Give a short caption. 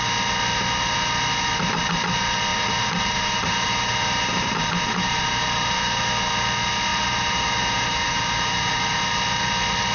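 Hitachi DK505-2 26 MB stepper-motor hard drive spinning with a steady whine.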